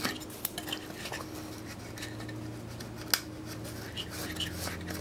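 Irregular small clicks and scrapes of an engine-computer circuit board with a plastic connector strip being handled and turned in the hands, with one sharp click about three seconds in. A faint steady low hum underneath.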